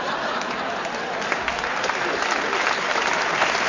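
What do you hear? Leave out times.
Theatre audience applauding.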